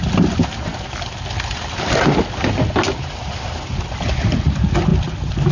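Knocks and plastic rustling as white plastic sacks are handled in a wooden boat, over a steady low rumble. The loudest knock and rustle comes about two seconds in, with lighter ones before and after.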